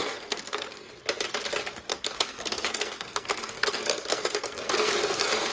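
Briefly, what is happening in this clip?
Many small plastic LEGO round pieces clattering out of a zip-lock bag onto a tiled LEGO floor, in several bursts of dense rattling as the bag is shaken, with the plastic bag crinkling.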